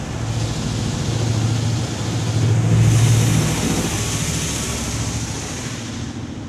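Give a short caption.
High-pressure water jets of a touch-free automatic car wash hissing against the car, heard from inside the cabin over a steady low hum.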